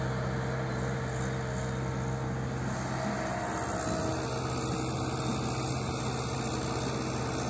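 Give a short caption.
A JCB machine's diesel engine running steadily, swelling slightly a few times as it works.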